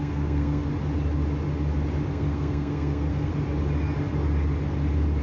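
Steady low engine hum of a stationary diesel passenger train idling at the platform.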